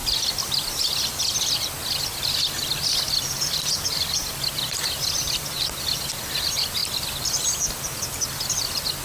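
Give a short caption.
A large flock of small birds calling together: a dense, continuous chatter of short high chirps, faint, over a low steady hum.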